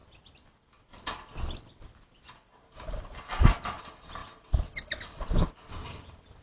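An animal moving about: irregular soft thuds and scuffs, a handful of them spaced unevenly, the strongest about three and a half seconds in.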